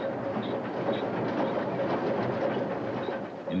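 Steam locomotive running, a steady dense rush of exhaust and wheel noise, with the whistle's held tone dying away early on.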